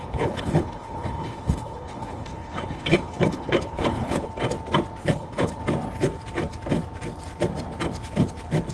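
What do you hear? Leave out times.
Ratchet wrench with a 13/16-inch socket clicking in quick repeated strokes, running down the bolts that join the two halves of a C3 Corvette brake caliper. A faint steady tone runs underneath.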